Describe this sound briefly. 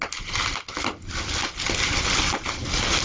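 Plastic bubble wrap being crushed and rolled on, a continuous crinkling and crackling full of sharp clicks.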